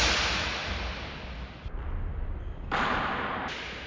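Two sharp cracks of sparring longswords striking, one right at the start and another about three seconds later. Each dies away in the echo of the hard-walled court.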